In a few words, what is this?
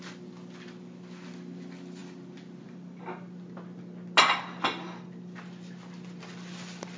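pots and pans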